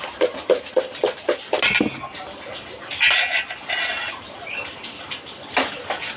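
Stainless steel mixing bowl clinking and scraping as hands and a spoon work the graham mixture inside it: a quick run of five or six light clinks, then a heavier clank, then a short scrape.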